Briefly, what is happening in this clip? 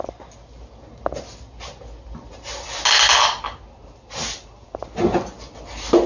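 Metal parts clinking and knocking: bolts and a metal motor mount bracket handled and set against an aluminium engine block.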